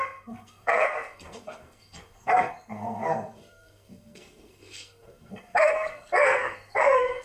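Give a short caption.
Border collie howling: a run of short, sharp barks.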